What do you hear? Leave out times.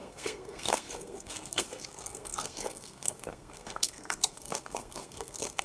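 Close-miked biting and chewing of pan-fried cheese-filled hotteok dumplings, with irregular crunching of the crust between chews.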